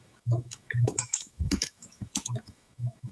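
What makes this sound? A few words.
clicking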